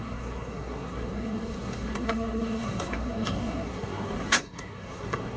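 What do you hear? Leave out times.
A tow truck's diesel engine idling with a steady low hum.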